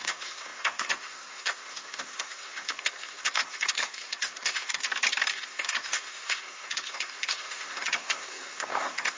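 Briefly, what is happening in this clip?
A van's interior side lining panel being stripped off the metal wall. First comes a run of small clicks and ticks as its fixings are worked out by hand.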